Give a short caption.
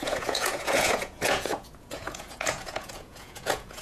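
Cardboard packaging being handled by hand on a wooden desk: soft rustling and scattered light taps.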